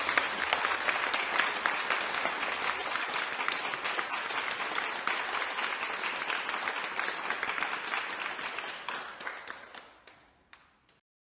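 Crowd applause, dense steady clapping, which fades away over the last few seconds and stops shortly before the end.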